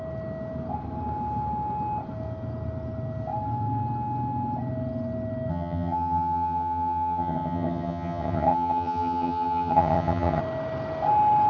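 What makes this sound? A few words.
crossing alarm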